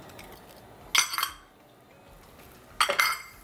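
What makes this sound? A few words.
kitchen utensils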